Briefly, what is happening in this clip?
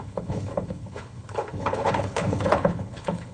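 Foil-faced butyl sound-deadening sheet (Dynamat) being handled and pressed by hand against a car's inner roof panel: irregular crinkling, rustling and light taps. A low steady hum sits underneath.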